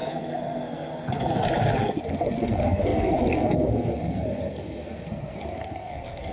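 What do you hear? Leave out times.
Muffled underwater sound from a camera in a dive housing: churning, gurgling water noise, dull and low with little above the midrange, rising and falling irregularly.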